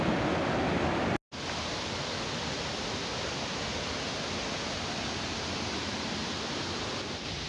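Canyon creek rushing over boulders in a small cascade, a steady noise of water. About a second in, the sound drops out for a moment and comes back quieter, a gentler flow of water over rocks.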